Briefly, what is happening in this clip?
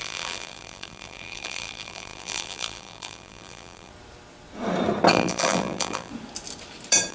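Metal salad tongs and glass and ceramic bowls clinking and knocking as mixed salad greens are dished out, a handful of sharp knocks standing out among soft rustling of the leaves.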